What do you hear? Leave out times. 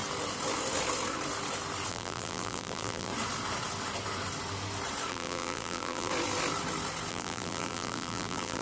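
Handheld rotary buffer with a disc wheel grinding the rubber of a tractor tire's inner sidewall, buffing around the impact damage to prepare it for a patch.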